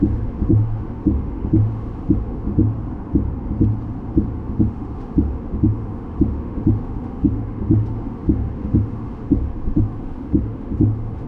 quarry, Marušići, Croatia - void voices - stony chambers of exploitation - reflector, broken, trapped between
time moves slow here, it seems everything is the same, only seasons circulate and different winds blow around, but this time change is radical, reflector has fallen, found it trapped between blocks of stone on the floor